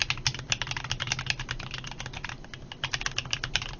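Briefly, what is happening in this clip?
Continuous fast typing on a Klein Mont Cervin custom mechanical keyboard with factory-lubed Kinetic Labs Candy Vanilla switches: a dense run of key clacks with a few brief pauses.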